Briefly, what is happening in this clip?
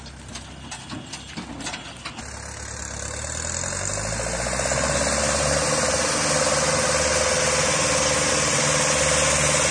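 Mahindra 595 DI tractor's diesel engine revving up and running hard under load as it tries to drag a loaded trolley out of deep mud.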